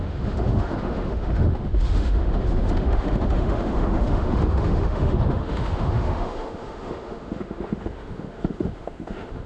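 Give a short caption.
Electric mountain bike descending a dirt forest trail at speed: a heavy wind rumble on the handlebar camera's microphone, with tyre noise and frequent sharp rattles and clicks from the bike over the rough ground.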